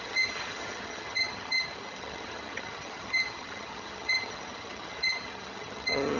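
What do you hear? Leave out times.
Miele Scout RX3 robot vacuum beeping as its control buttons are pressed to set the clock.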